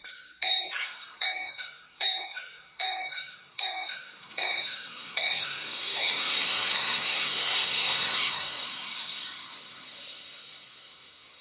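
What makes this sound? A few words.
crossing bell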